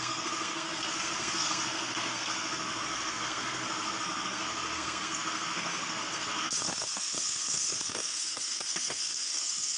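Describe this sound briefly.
Workshop bench work: a steady machine hum under repeated metal taps and knocks.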